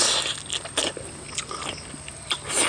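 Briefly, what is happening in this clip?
Close-miked eating by hand.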